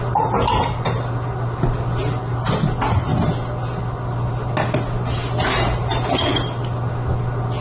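Irregular clinks and knocks of cookware: a wooden spoon stirring in a metal stockpot, then a glass lid being set on the pot and adjusted by its knob. A steady low hum runs underneath.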